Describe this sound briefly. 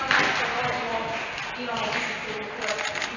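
Voices calling out in a large, echoing training hall, with a few sharp knocks and thuds in between.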